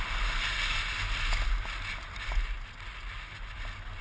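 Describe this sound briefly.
Mountain bike riding fast down a dirt and gravel trail, heard from a helmet camera: a steady rush of wind and tyre noise with a low rumble, and sharp knocks and rattles as the bike hits bumps.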